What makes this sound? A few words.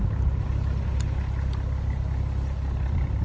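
rumble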